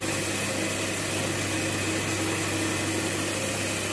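Belt grinder running with a steel axe head held against the belt, grinding off paint: a steady hiss over the motor's hum. There is a short break a fraction of half a second in.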